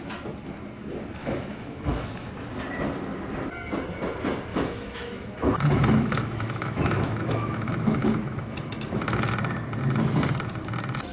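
Iyotetsu electric commuter train running, heard from inside the car: a steady low hum from the running gear with many short clacks of the wheels over the rails, getting louder about five and a half seconds in.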